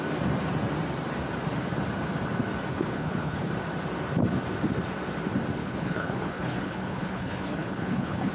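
Motor cruiser under way: a steady engine hum under the rush of water and wind buffeting the microphone, with a faint steady whine above. A single knock comes about four and a half seconds in.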